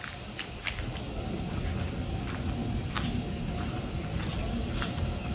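A steady, high-pitched insect chorus that holds unchanged, with a few faint clicks.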